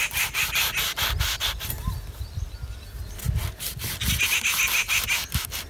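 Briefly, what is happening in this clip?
Kitchen knife sawing back and forth through a small brinjal (eggplant) on a plastic chopping board to score slits in it. There are two spells of quick rasping strokes.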